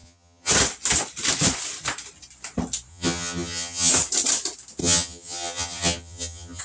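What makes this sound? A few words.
demolition work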